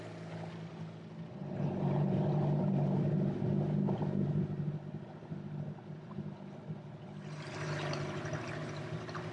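Small outboard motor running steadily as the dinghy moves through the water, louder for a few seconds starting about one and a half seconds in.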